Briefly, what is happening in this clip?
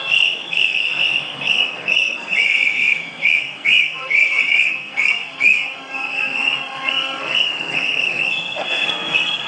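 Whistles blown by marchers in a street demonstration.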